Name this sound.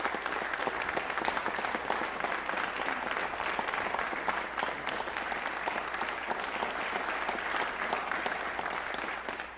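audience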